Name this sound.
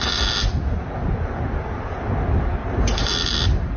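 arc welder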